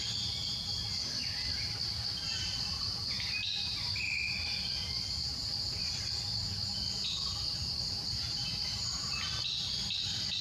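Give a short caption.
Steady, high-pitched insect chorus like crickets.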